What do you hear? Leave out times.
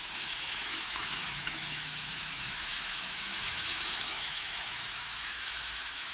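Potato and aubergine sabzi sizzling steadily in hot oil in a pan while it is gently turned with a slotted spoon. This is the bhunai stage, where the vegetables are fried down in their own juices until the oil separates.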